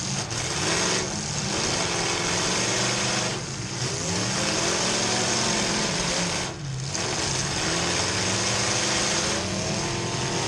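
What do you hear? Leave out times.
Demolition derby car's V8 engine revving up and down over and over, heard from inside the car.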